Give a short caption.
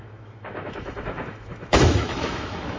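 A tracked armored vehicle's engine running steadily.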